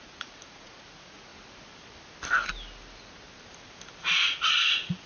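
Sulphur-crested cockatoos giving harsh, raspy squawks: one short call about halfway through, then two louder ones in quick succession near the end.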